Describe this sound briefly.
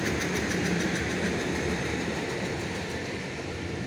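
Passenger train coaches rolling along the track.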